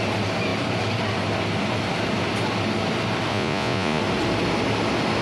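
Steady low hum inside an MTR M-Train car standing still at a station with its doors open, the train's onboard equipment running.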